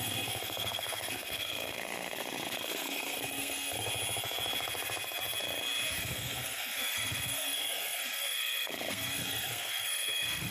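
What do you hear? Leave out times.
Electric hand mixer running steadily with a high motor whine, its twin beaters churning thick banana cake batter in a bowl.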